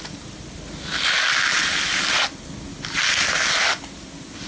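Long cat fur rustling against the microphone as the cat is stroked, in two stretches: one about a second long from roughly a second in, and a shorter one past the middle.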